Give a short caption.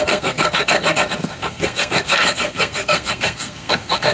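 Watercolour pencil scratching across paper in rapid back-and-forth shading strokes.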